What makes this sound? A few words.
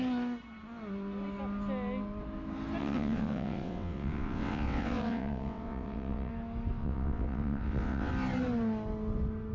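race car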